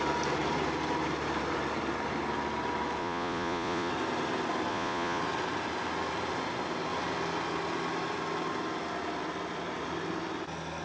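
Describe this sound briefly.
Kubota M6040SU tractor's diesel engine running steadily under load while it drives a rotary tiller through wet paddy mud.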